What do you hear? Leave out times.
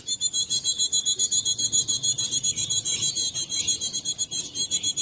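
Female ultramarine grosbeak (azulão) giving a fast, rasping chatter of rapid clicks.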